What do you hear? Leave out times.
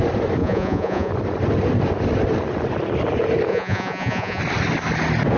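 Outdoor street ambience picked up by a phone microphone: steady traffic noise with wind buffeting the microphone.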